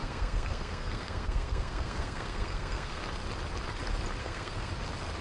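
Kaldereta stew sizzling and simmering in a large steel wok over a wood fire: a steady hiss with scattered small pops, and a low rumble underneath.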